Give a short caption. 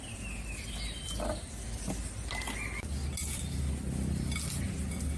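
Rooster crowing and chickens clucking, with small birds chirping and a few sharp clinks of a spoon against a bowl.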